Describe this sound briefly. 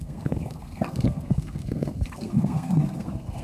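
Muffled underwater noise picked up by a camera held below the surface: uneven low rumbling swells of water noise with scattered sharp clicks.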